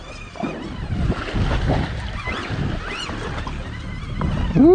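Wind buffeting the microphone and water washing around a small boat's hull at sea. Just before the end, a short loud pitched cry that rises and falls.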